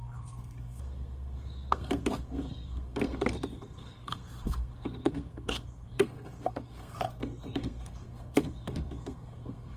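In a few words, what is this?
torque wrench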